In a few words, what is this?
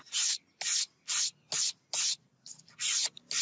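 hand sanding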